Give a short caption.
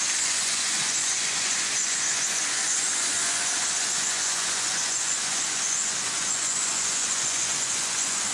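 Several Märklin H0 model trains running at once on metal M-track: a steady, high-pitched rattle and squeal of wheels and centre-rail pickup shoes running over the track, with faint motor whines here and there.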